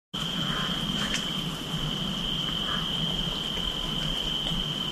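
An insect's steady, unbroken high-pitched trill, cutting in just after the start, over a low background rumble with a few faint ticks.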